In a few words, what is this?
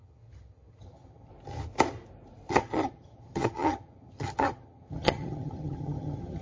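kitchen knife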